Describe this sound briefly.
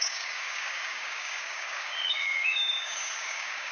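River water rushing over rocks in a steady hiss, with a few short bird chirps now and then.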